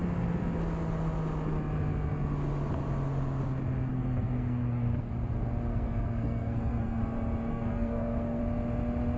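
Motorcycle engine running under way, heard from a helmet-mounted camera with steady wind rush. The engine note falls slowly for the first few seconds, dips briefly about five seconds in, then climbs gently.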